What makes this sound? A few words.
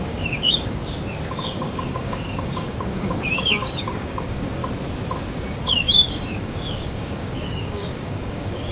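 birds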